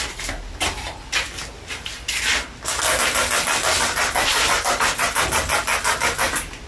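Rapid back-and-forth rubbing or scrubbing on the surface of a painted panel, about eight strokes a second for roughly four seconds, starting about two and a half seconds in. A few separate scrapes come before it.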